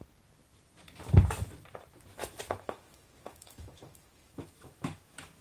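A kitten scuffling on a vinyl floor as it pounces on and wrestles a plush toy: a heavy thump about a second in, then a scattered run of light taps, scratches and scrapes.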